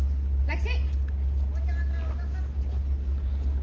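A steady low rumble, with faint, brief voices in the background.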